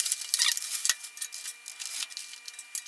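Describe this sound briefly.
Scattered light clicks, taps and rubbing from hands handling and fitting the foam parts of a model plane on a tabletop.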